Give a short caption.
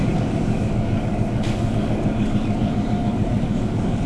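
Van engine and road noise heard from inside the cab while driving on a snowy highway.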